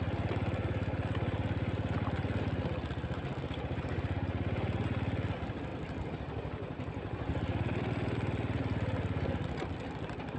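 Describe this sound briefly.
Vehicle engine running under way on a rough dirt road.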